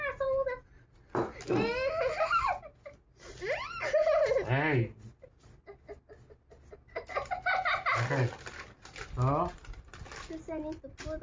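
An adult and a young girl talking and laughing, the girl giggling; a single sharp knock about a second in.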